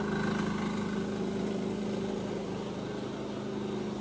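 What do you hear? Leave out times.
Oil mill machinery pressing mustard seed, running at a constant speed with a steady, even hum.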